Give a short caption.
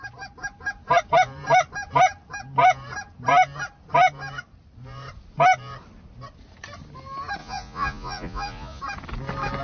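Geese honking.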